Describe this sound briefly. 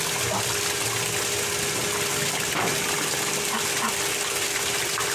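A jet of water from a small battery-powered pump's hose splashes steadily into a pond, over a steady faint hum. A few short calls sound in the background now and then.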